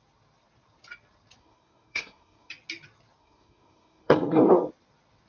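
A spoon clinking against a jar of tomato paste and the pan a few times as the paste is scooped out, then a louder clatter of the utensil about four seconds in.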